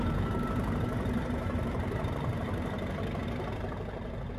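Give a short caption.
A British Rail Class 37 diesel locomotive (37685), coupled at the rear of the train, goes past with its English Electric V12 diesel engine running loudly over the rumble of coach wheels on the rails.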